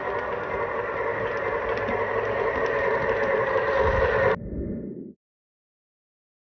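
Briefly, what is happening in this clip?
O-scale model locomotive running along the track.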